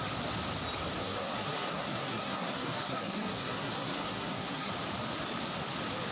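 Steady rushing of muddy floodwater, an even roar with no breaks.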